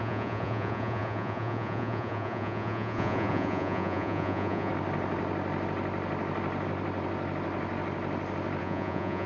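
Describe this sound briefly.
Vintage tractor engine running steadily while driving, heard from the tractor itself.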